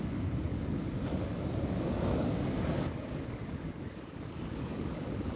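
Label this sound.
ocean waves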